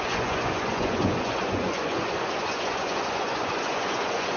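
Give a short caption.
Heavy thunderstorm rain and wind, the rain drumming steadily on a metal carport roof.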